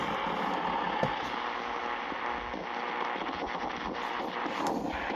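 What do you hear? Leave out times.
Longwave radio static from a Sony ICF-SW7600G portable receiver tuned to 216 kHz: a steady hiss with scattered crackles and no station audible.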